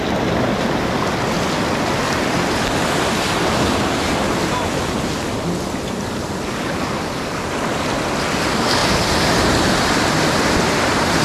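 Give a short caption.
Ocean surf breaking and washing up the beach, with wind buffeting the microphone.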